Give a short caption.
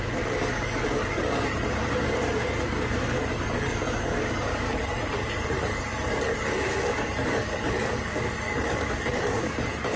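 Electric hand mixer running steadily, its beaters whisking a mixture in a stainless steel bowl.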